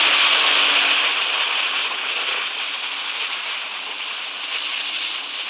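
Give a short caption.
Steady rushing hiss of a vehicle moving on a wet road in the rain: tyre spray and wind, heard from aboard a truck.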